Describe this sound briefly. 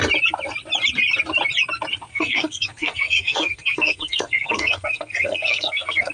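A flock of 12-day-old broiler chicks peeping continuously, many short high chirps overlapping into a steady chorus.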